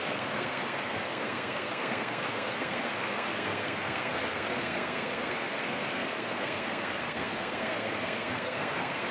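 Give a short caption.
Heavy rain falling steadily, a dense unbroken hiss.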